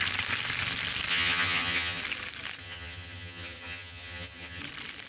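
Hot oil sizzling and crackling as it froths in a kadai, loud at first and dying down after about two seconds to a faint crackle.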